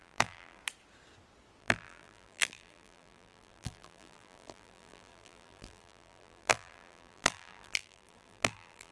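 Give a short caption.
Hatchet blows splitting short logs into quarters on a stump chopping block, to make fuel wood. The chops are sharp and come in runs of several, with pauses between while the pieces are set up again.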